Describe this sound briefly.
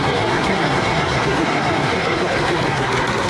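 A vehicle engine running steadily.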